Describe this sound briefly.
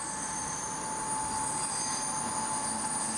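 A ZSSK class 460 electric multiple unit pulls into the station, growing steadily louder as it nears. It gives a steady mid-pitched tone and several high-pitched squeals over the rumble of its wheels.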